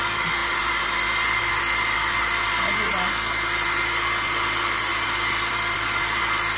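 Handheld electric hair dryer running steadily, blow-drying a wet dog's coat: an even rush of air with a steady high whine in it.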